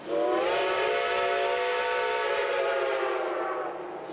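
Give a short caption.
Steam locomotive's chime whistle blown in two long blasts, each sounding a chord of several notes that slides up in pitch as it opens.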